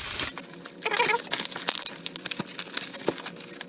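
Bubble wrap crinkling and rustling as hands pull it off a box, in irregular crackles.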